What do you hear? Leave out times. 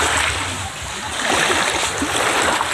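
Sea waves washing in.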